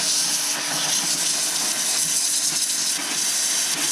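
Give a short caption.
Pressure washer spraying a narrow 0-degree jet onto an excavator's greasy steel pivot joints. There is a steady loud hiss of the water jet over the even hum of the pump, starting suddenly as the trigger is pulled.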